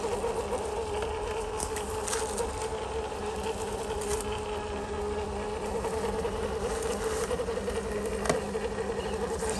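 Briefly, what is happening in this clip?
Electric motor and gearbox of a radio-controlled scale crawler truck whining steadily, the pitch drifting slowly up and down with throttle, with a few scattered clicks.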